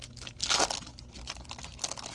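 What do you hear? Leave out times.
Foil wrapper of a trading card pack (2010 Topps Platinum Football hobby pack) being torn open and crinkled by hand.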